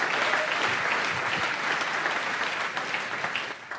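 An audience applauding, the clapping dying away near the end.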